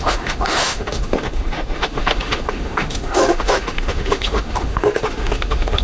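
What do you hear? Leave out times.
Close-miked eating.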